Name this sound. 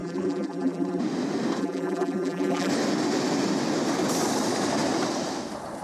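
train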